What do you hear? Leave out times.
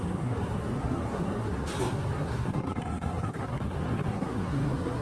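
Steady low outdoor rumble.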